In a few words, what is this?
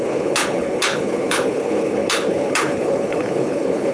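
power hammer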